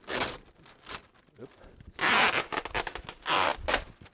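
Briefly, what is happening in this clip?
Red cloth masking tape being peeled off a stucco wall and window frame in a series of short ripping pulls, about six in all, with the plastic sheeting it holds crinkling.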